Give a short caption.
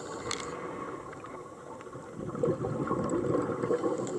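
Muffled underwater sound picked up by a diving camera: scuba regulator breathing and rumbling exhaust bubbles.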